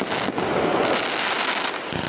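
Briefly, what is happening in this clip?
A 100-shot, 0.8-inch-calibre consumer firework cake (a single-ignition battery) firing in quick succession: sharp shot reports over continuous crackle.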